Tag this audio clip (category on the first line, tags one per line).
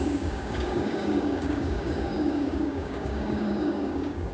Sound effects > Vehicles
tram
tampere
sunny